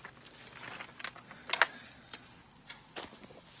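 Footsteps and scattered sharp clicks as someone walks across a yard, the loudest a single sharp click a little under two seconds in. Under them, a high-pitched chirping repeats in short, even pulses throughout.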